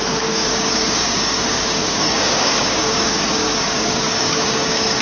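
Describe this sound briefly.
Steady workshop machinery noise.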